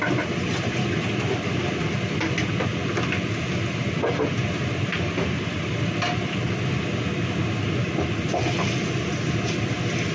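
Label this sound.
dishes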